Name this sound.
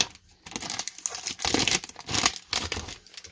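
card pack wrapper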